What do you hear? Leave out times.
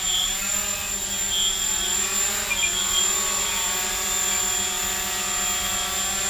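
Micro quadcopter's brushless motors and carbon fiber propellers buzzing in flight.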